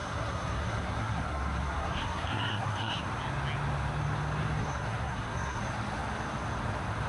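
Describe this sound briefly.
An engine running steadily at idle, a low even hum.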